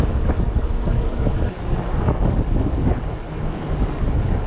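Ride noise from the Engwe Engine X folding e-bike: wind buffeting the handlebar-mounted camera's microphone and the tyres rumbling over a rough lane, with frequent small knocks and rattles from the bike.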